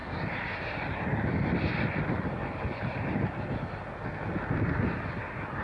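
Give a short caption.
Wind buffeting the microphone in irregular low rumbles over a steady rushing noise, with a small steam locomotive working up a mountain line in the distance.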